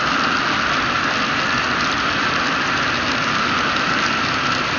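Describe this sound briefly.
HO scale model train running along the layout track, with twin C36 diesel models hauling cement wagons: a steady whir and rolling noise from the locomotives' motors and the wheels on the rails.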